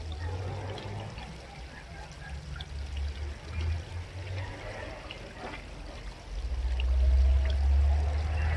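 Small brook babbling and trickling steadily. An intermittent low rumble comes and goes under it, strongest for a couple of seconds late on.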